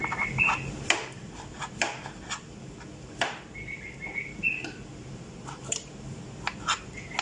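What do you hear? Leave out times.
Kitchen knife slicing pickled gherkins on a plastic cutting board.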